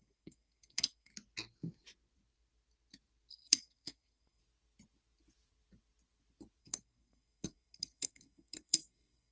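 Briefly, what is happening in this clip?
Scattered, irregular small clicks and taps of a plastic pry pick working on an iPhone 15 Pro's logic board, popping the flex cable connectors loose, a few clicks louder than the rest.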